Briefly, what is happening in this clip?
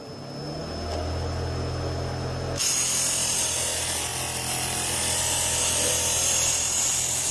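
Homemade disc sander, driven by a treadmill's permanent-magnet DC motor, running while a wooden board is sanded against its abrasive disc.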